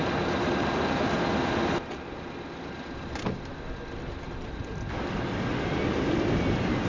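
Vehicle engines running as a steady rumble and noise. The sound changes abruptly twice, about one and a half and four and a half seconds in.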